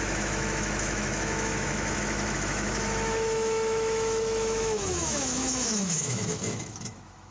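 Farm loader engine running steadily at speed with a steady whine over it. About four and a half seconds in, the pitch falls over a couple of seconds as the engine is throttled back, and the noise drops away near the end.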